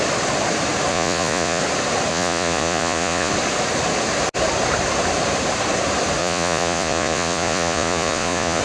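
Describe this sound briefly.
Small waterfall pouring down a rock face onto boulders close by: a loud, steady rush and splash of falling water.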